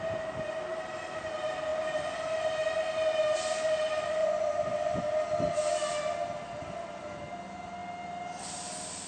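Keihan electric commuter train standing at a station platform: a steady whine from the train runs under three short bursts of compressed-air hissing, about three and a half, five and a half and eight and a half seconds in.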